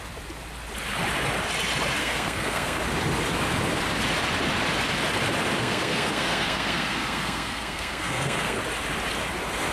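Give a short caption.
Sound of ocean surf.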